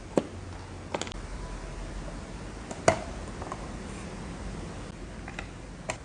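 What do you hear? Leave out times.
A few scattered light clicks and taps of small plastic miniature kitchen pieces being handled: a tiny lid set on a toy rice cooker and a toy cabinet's drop-down door opened.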